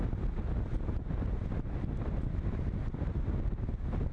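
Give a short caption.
Rushing airflow over the microphone of a GoPro Hero 3 mounted on a Multiplex Cularis RC glider in flight: a steady, loud, low rumbling wind noise. No motor tone comes through it.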